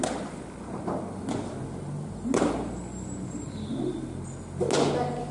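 Three sharp cracks about two seconds apart, the last the loudest, from a lunge whip snapped during groundwork to send a young horse forward.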